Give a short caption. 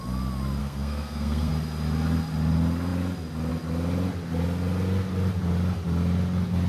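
Off-road 4x4's engine revving hard under load as it pulls through deep mud, its pitch rising and falling with repeated bursts of throttle and brief dips.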